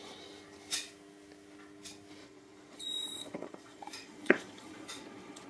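Anycubic Photon resin 3D printer's buzzer giving one short high beep about two and a half seconds in as the printer powers up, over a faint steady hum, with a few soft clicks.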